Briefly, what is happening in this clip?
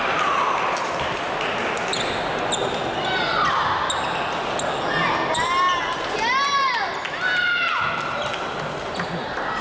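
Sports-hall sound of badminton play: rubber-soled shoes squeaking in short chirps on the wooden court floor, with sharp clicks of rackets hitting the shuttlecock, over a steady echoing babble of voices from the surrounding courts.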